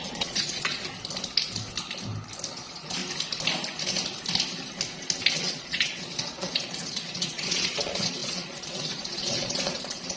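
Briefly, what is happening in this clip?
Water running from a kitchen tap and splashing into a stainless-steel sink as hands are rinsed under the stream, a steady rush with small irregular splashes.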